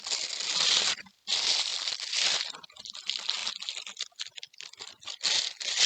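Clear plastic piping bag crinkling and rustling as it is handled, in four long stretches, while a 102 decorating tip is fitted into it.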